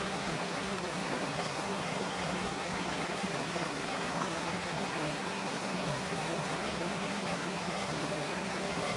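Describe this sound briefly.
Steady, unchanging rushing noise like flowing water or a stream, even in level throughout.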